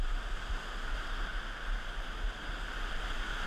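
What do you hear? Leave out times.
Whitewater rapids rushing and churning around a kayak, heard up close from the boat, rising and falling in loudness as it runs the drops.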